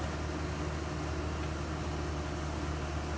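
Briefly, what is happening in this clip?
Hydraulic excavator diesel engines running steadily while the machines work their booms and buckets in mud, with a faint hydraulic whine over the engine note.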